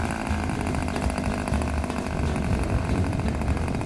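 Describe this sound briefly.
OS Max 46 AX two-stroke glow engine of a model airplane running steadily on the ground.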